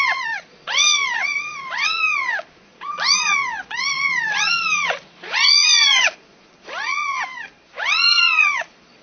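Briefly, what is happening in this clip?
Kittens mewing.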